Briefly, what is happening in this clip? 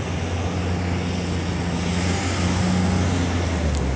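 A heavy flatbed truck driving past close by.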